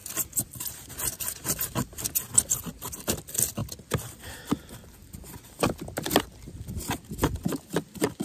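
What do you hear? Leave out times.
Small hand scraper digging and scraping old, crumbly styrofoam core out of a camper roof panel, in quick irregular scratching strokes.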